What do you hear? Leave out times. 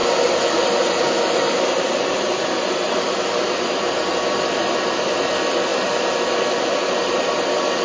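ISO Professional handheld hair dryer running steadily, blowing on the hairline of a lace-front wig to set the gel until it is tacky.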